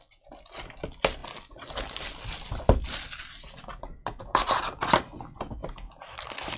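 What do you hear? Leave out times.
Packaging of a 2020 Panini Prizm Football hobby box being torn open, with wrappers crinkling in irregular bursts and sharp clicks and taps of packs and cards being handled.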